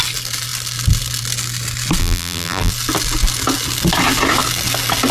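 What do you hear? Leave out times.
Utensil clinking and scraping against a dish as fish sauce and seasonings are mixed into raw meat for a marinade.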